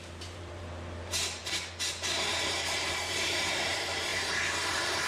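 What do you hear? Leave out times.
Exothermic cutting rod (oxygen lance) burning with a steady, loud hiss as it burns out a tractor's front axle pin.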